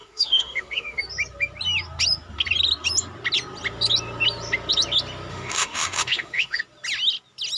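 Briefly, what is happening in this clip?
Lesser green leafbird (cucak ijo mini) singing a fast, busy stream of high, varied chirps and twitters, without pause.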